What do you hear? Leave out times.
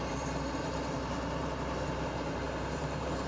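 International DT466 inline-six diesel of a bucket truck running steadily to power the Elliott boom lift as the boom moves.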